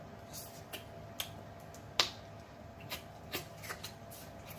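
Close-miked eating of snow crab legs: a string of short, wet mouth smacks and clicks as crab meat is sucked from the shell. The loudest is a sharp click about two seconds in.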